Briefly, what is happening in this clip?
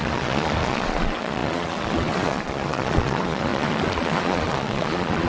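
Small waves washing and splashing over shoreline rocks, a steady rush of surf, with wind buffeting the microphone.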